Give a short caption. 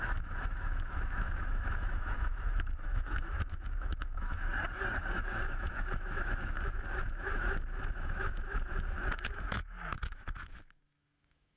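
Vaterra Twin Hammers RC rock racer driving over rough dirt, heard from a camera mounted on the truck.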